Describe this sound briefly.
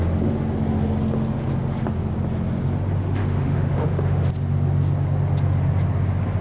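A loud, steady low engine drone runs throughout, with a few scattered clicks and knocks over it.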